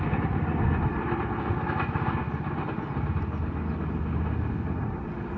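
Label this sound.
train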